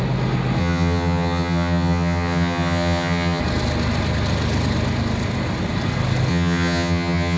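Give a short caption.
A freight train led by four diesel locomotives approaching and passing. The steady, low engine drone grows steadily louder as the train nears, joined by the rumble of the rolling cars as the locomotives go by below.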